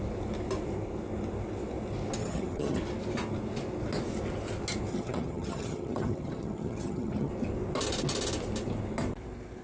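Metal kitchenware clinking: a steel bowl and chopsticks knocking against a stainless steel pot as greens are tipped into simmering instant noodles and pushed down. The clinks and knocks are scattered, with a quick run of clatter about eight seconds in, over a steady low background noise.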